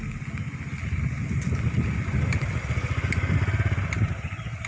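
Small motorcycle engine running with a fast, low putter.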